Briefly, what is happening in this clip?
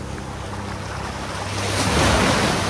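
Small waves breaking and washing up over sand at the water's edge.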